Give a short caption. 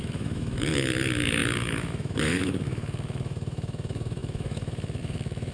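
Honda CRF450 dirt bike's single-cylinder four-stroke engine running at idle.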